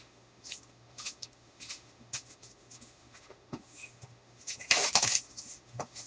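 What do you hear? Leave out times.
Foil trading-card packs clicking and rustling as they are handled and stacked, and a cardboard hobby box being handled and opened.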